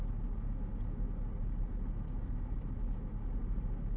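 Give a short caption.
Steady low rumble of a car's engine and road noise heard from inside the cabin while creeping along in slow traffic.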